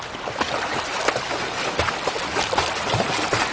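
Swimming-pool water splashing and lapping as swimmers move through it, a steady wash broken by many small quick splashes.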